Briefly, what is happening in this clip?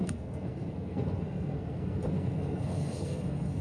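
Cabin noise of a JR Kyushu KiHa 185 diesel railcar running at speed: a steady low rumble of engine and wheels on rail.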